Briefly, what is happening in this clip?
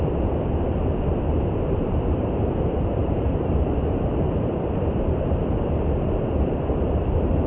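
Brown noise: a steady, even hiss that is deep and low-weighted, with most of its energy in the bass and little treble. It does not change.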